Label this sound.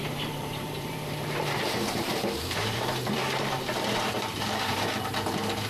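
heavy machinery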